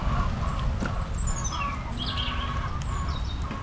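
Small birds chirping and twittering, including a quick descending trill about one and a half seconds in, over a steady low rumble.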